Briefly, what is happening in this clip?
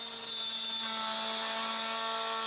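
Handheld router running and cutting walnut, first through a dovetail jig.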